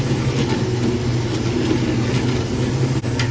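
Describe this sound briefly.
Milkshake spindle mixer running, its motor tone wavering as it blends.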